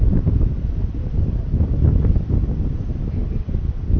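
Steady low rumble of wind-like noise on the microphone, with no speech.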